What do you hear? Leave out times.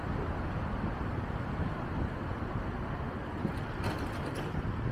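Steady road noise of a car driving through city traffic.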